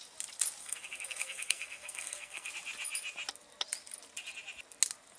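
Crisp snaps and leafy rustling as the succulent stems of adamant creeper (pirandai) are pulled and broken off by hand. Behind them, a fast pulsing animal call runs for a couple of seconds and comes once more briefly near the end.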